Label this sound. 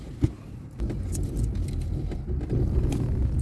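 coins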